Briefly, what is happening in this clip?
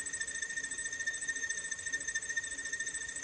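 Lathe boring tool cutting inside a spinning metal rotor hub, giving a steady high-pitched squeal at one pitch over the low run of the lathe.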